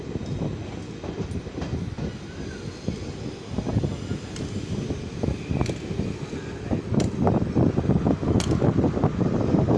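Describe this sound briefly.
Train running along the track, heard from inside the carriage.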